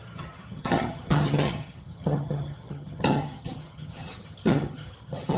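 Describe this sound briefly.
Metal spoon scraping and knocking against stainless steel bowls as rice and minced chicken are scooped and portioned out, in a quick irregular run of scrapes and clinks.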